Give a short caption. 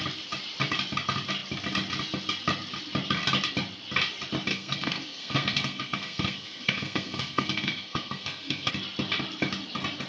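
Popcorn kernels popping in hot oil in a covered frying pan: a dense run of sharp pops over a steady sizzle.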